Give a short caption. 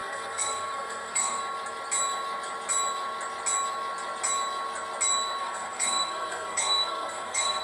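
Model railroad sound.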